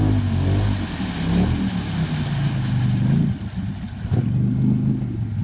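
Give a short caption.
850 twin-cylinder ATV engine revving up and down as the quad pushes through a deep mud hole.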